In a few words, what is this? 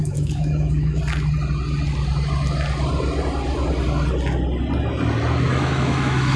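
vehicle engine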